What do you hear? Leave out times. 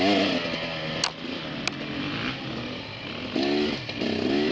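Dirt bike engine revving, its pitch rising and falling over and over as the throttle opens and closes.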